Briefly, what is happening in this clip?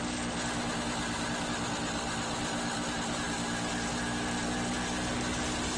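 MZ motorcycle's engine running at a steady cruise while riding, with wind and road noise over it.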